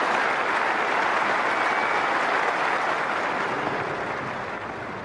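Cricket ground crowd applauding a batsman's double century: a dense, steady clapping that slowly fades over the last couple of seconds.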